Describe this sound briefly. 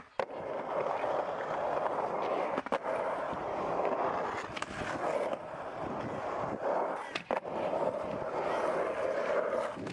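Skateboard wheels rolling on a concrete skatepark, a steady rumble from a small plastic cruiser board, broken by about half a dozen sharp clacks of the board against the ground.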